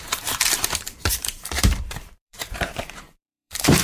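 Foil trading-card pack being handled and opened: crinkling and tearing of the wrapper in short crackly bursts, the loudest about four seconds in.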